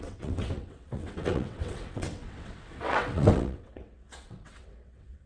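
Footsteps, scuffs and light knocks of a person squeezing past clutter, with louder bumps about a second in and again around three seconds in.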